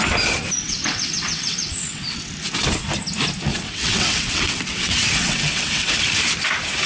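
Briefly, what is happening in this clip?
Camping gear being handled on a nylon tent floor: rustling and scattered knocks and clicks as a backpack is unpacked and a folding foam sleeping pad is unfolded and pressed flat.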